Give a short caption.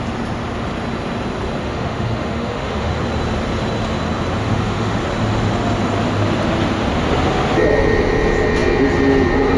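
Street traffic noise as a Solaris Trollino 12 trolleybus drives off.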